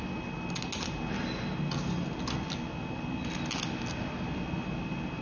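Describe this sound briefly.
Small metal science-kit parts, a triangle bracket and a screw, clicking as they are handled and the screw is fitted into the bracket: a scattering of short sharp clicks.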